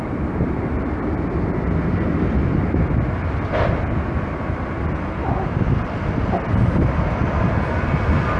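Steady rumble of the Rolls-Royce Trent 7000 jet engines of an Airbus A330-900 as the airliner moves toward the microphone, with a brief higher sound about four seconds in.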